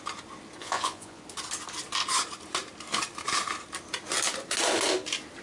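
Hard plastic casing of a gas-heater control module being handled and pried apart to free its circuit board: scattered clicks and taps, with louder scraping rustles in the second half.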